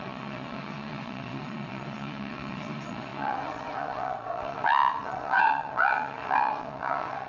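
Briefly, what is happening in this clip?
House dogs barking.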